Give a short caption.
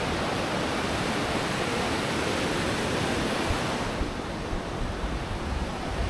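Rocky mountain river rushing over boulders in whitewater rapids.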